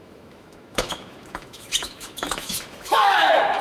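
Celluloid-type table tennis ball clicking off the bats and table in a short, fast rally, after a quiet pause for the serve. About three seconds in, a loud burst of cheering and shouting as the point is won.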